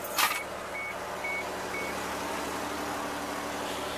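A car's engine running at a steady hum from inside the cabin, while a high warning chime beeps about twice a second and stops about two seconds in. A single sharp knock sounds about half a second in.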